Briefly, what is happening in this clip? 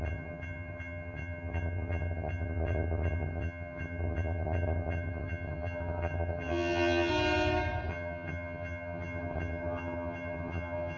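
Level crossing bell ringing steadily while a TasRail diesel freight train approaches.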